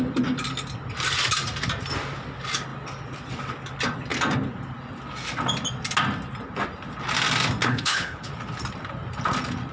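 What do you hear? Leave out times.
Lever chain hoist being ratcheted to tension a tie-down chain: repeated sharp clicks of the ratchet and rattling of the chain with each stroke of the lever, over a steady engine hum.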